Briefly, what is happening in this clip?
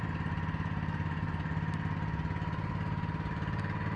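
A small boat engine running steadily at an even speed, with a constant whine above the engine drone.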